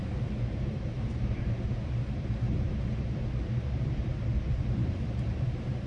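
Steady low rumble and hiss of room noise, without speech.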